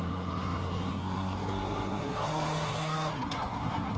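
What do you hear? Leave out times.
2005 Pontiac Grand Prix's engine running hard, heard from inside its cabin, its pitch rising and falling with the throttle as it laps the track.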